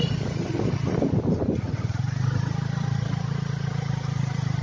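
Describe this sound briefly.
Motorcycle engine running steadily while riding, with road and wind noise.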